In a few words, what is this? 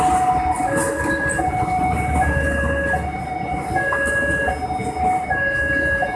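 level crossing alarm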